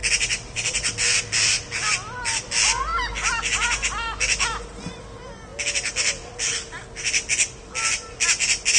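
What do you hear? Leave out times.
A gull calling over and over: runs of short, harsh squawks, with a few yelping calls that glide up and down in pitch.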